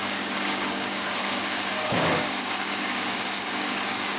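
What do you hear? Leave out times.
Samsung WF8804RPA washing machine in its final spin, the drum running with a steady whir and hum.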